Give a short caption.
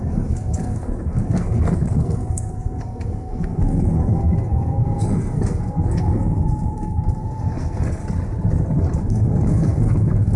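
Car driving slowly over a rough gravel track, heard from inside the cabin: a steady low rumble of engine and tyres, with a faint whine that slowly rises and falls and small clicks of stones.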